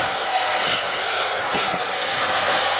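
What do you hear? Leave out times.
Airbus A330-243 airliner's Rolls-Royce Trent 700 jet engines running as the jet rolls along the runway after landing: a steady, hissing jet rush that swells a little and eases again.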